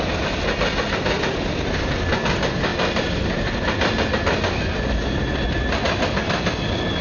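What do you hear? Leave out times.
Freight train of covered hopper cars and tank cars rolling past close by, its steel wheels clattering over the rail joints in a rapid, uneven run of knocks over a steady rumble.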